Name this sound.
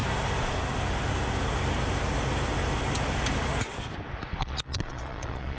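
truck engine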